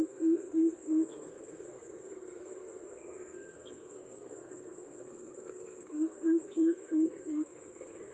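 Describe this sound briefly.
Greater coucal giving its deep coop-coop-coop call.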